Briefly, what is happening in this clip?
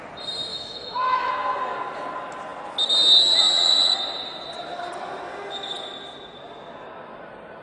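A futsal ball being kicked and bouncing on the hard floor of an echoing indoor sports hall, amid shouting from players and spectators.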